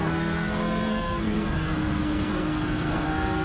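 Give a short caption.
1995 Aprilia RS250 two-stroke V-twin racing engine heard onboard at full race pace. It revs up in repeated rising runs that break off with short drops in pitch as it shifts up through the gears, and it falls away in longer dips as the bike slows for corners.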